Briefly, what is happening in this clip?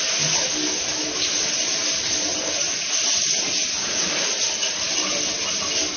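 Kitchen tap running steadily into a stainless-steel sink, the stream splashing over hands and whatever is being washed under it.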